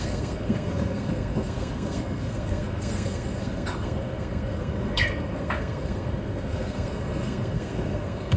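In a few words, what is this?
knife chopping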